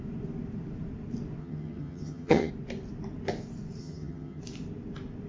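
Boning knife cutting through beef and sinew as a hindquarter is broken down, with short slicing strokes. A sharp knock about two seconds in, the loudest sound, and a few lighter clicks after it, over a steady low hum.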